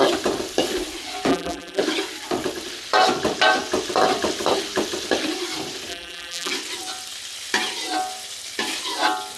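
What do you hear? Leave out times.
A spatula scrapes and clinks against a stainless-steel wok as stir-fried spinach is stirred and scooped, over a steady oil sizzle.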